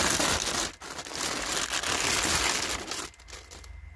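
Clear plastic packaging bag crinkling and rustling as it is handled and the hoodie is pulled from it, with a short break about a second in; the crinkling stops about three seconds in.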